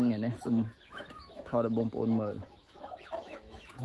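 Chickens clucking in a poultry pen, in the gaps between a man's talking.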